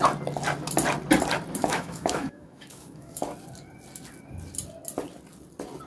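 Wooden spatula stirring and scraping semolina roasting in ghee in a metal kadhai. Quick rough strokes come close together for about the first two and a half seconds, then turn fainter and sparser.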